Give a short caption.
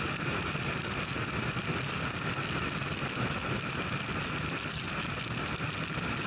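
Motorcycle running at road speed, with a steady rush of wind on the microphone.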